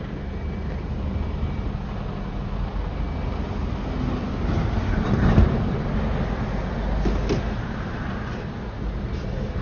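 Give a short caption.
Truck engine running steadily.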